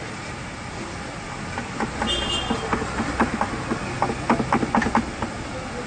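A run of about a dozen irregular knocks and clatters over about three seconds, with a brief high tone among them, over a steady background hum.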